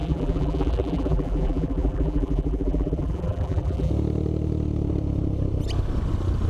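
KTM 390 Adventure's single-cylinder engine running while the bike is ridden and slows down, its note settling into a steadier, lower hum about halfway through, with a short high click about five and a half seconds in.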